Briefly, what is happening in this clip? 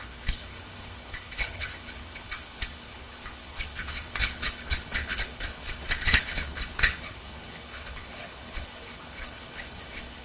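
Small metal clicks and clinks of nuts and washers being started by hand on the cylinder head studs of an AeroVee engine.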